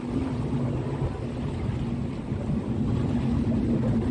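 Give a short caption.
Typhoon-force wind blowing over rough harbour water and buffeting the microphone.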